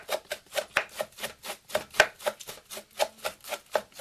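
Knife shredding a head of green cabbage on a wooden board: quick, even slicing strokes, about five a second.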